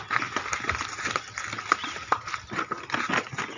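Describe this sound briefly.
Potted plants being handled and loaded into a truck: rustling, crinkling and frequent clicks and knocks from the leaves, the plastic planter bags and their frames.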